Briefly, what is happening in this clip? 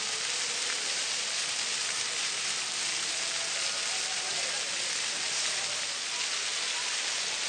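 Ground-level splash-pad fountain jets spraying and splattering onto wet pavement: a steady hiss of falling water, with faint voices of people around.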